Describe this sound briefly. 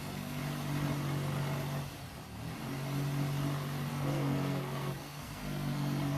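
Corded jigsaw cutting through a countertop to enlarge a too-tight sink cutout.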